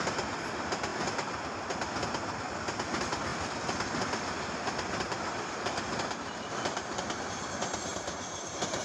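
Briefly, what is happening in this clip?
Meter-gauge passenger train running past at speed, its wheels rumbling on the rails.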